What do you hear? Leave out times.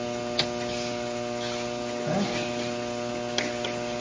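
Steady electrical mains hum with evenly spaced overtones.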